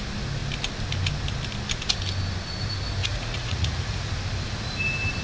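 Computer keyboard keys clicking as a short phrase of text is typed, a quick run of clicks mostly in the first half, over a low steady hum.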